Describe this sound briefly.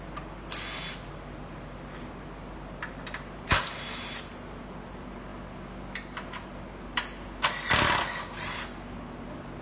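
Handheld power driver run in several short bursts, backing out the 10 mm fender bolts on a Jeep Wrangler JK.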